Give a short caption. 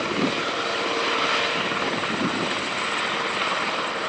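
Airbus Helicopters EC130T2 (H130) flying low nearby, with steady turbine whine and rotor noise from its Arriel 2D turboshaft, main rotor and Fenestron tail rotor.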